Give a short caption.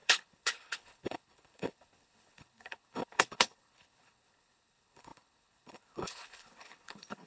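A series of sharp clicks and knocks, some in quick pairs.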